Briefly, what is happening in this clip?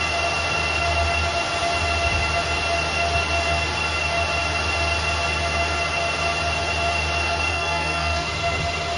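Cooling fans of several Bitmain Antminer ASIC mining rigs running together.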